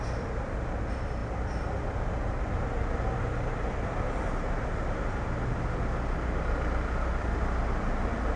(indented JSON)
{
  "title": "Rua de Sāo Joāo, Angra do Heroísmo, Portugal - Rua São João",
  "date": "2019-11-08 09:57:00",
  "description": "These recordings are part of the Linschoten Workshop, a work done with the students of the Francisco Drummond school of eighth year.\nA sound landscape workshop with which a mapping has been made walking the city of Angra do Heroísmo, a world heritage site, through the Linschoten map, a map of the XVi century, which draws the Renaissance city. With the field recordings an experimental concert of sound landscapes was held for the commemorations of UNESCO. 2019. The tour visits the city center of Angra. Jardim Duque da Terceira, Praça Velha, Rua Direita, Rua São João, Alfandega, Prainha, Clube Náutico, Igreja da Sé, Igreja dos Sinos, Praça Alto das Covas, Mercado do Duque de Bragança-Peixeria.\nRecorded with Zoom Hn4pro.\n*In front of a really good bakery.",
  "latitude": "38.65",
  "longitude": "-27.22",
  "altitude": "22",
  "timezone": "Atlantic/Azores"
}